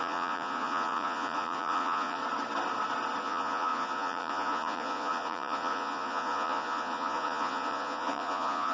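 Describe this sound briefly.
Horizontal metal-cutting band saw running, its blade feeding slowly down through an aluminum gutter section. The whir and cutting hiss hold steady throughout.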